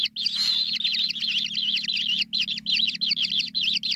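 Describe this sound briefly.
White-throated kingfisher nestlings begging: a dense, unbroken run of rapid high chirps.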